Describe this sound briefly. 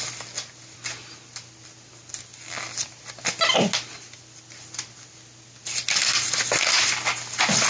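Glossy catalog pages rustling and flapping as a capuchin monkey turns them with its hands, in several short bursts with quiet between.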